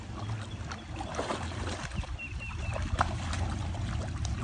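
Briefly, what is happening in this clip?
Water splashing and sloshing as a tiger and a dog wade through a shallow pond, with scattered sharp splashes over a low rumble.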